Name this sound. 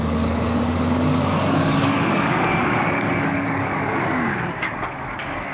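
garbage truck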